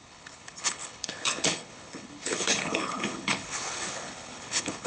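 Handling noise of wooden toy trains: a few sharp clicks and knocks, two close together about one and a half seconds in, with light rustling between them.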